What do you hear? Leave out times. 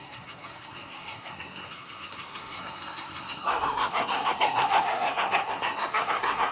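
Steam locomotive sound from a Wheeltappers DCC sound decoder in a Bachmann pannier tank model, played through its small onboard sugarcube speakers as the model runs: a steady, rapid run of exhaust chuffs.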